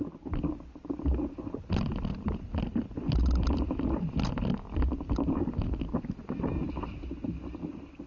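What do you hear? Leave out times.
Sea water rushing and splashing against an inflatable stand-up paddle board as it moves through choppy water.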